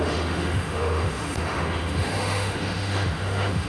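Driving-range background: a steady low hum, with a short noisy burst right at the start and a single sharp click about one and a half seconds in.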